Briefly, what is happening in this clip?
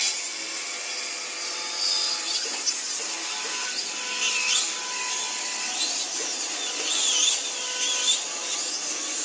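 Handheld circular saw cutting along the edge of a thick Cẩm Lai rosewood slab, its whine wavering in pitch as the blade works through the wood.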